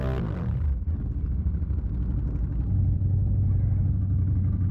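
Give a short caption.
Can-Am Renegade ATV's V-twin engine running hard at high, steady revs while pushing through deep snow.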